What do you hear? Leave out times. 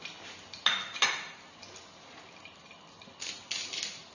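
Kitchen utensils clinking.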